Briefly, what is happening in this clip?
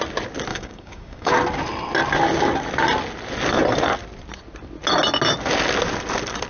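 Empty beer cans and glass bottles clinking and clattering against each other in irregular bursts as they are handled and sorted from plastic bags.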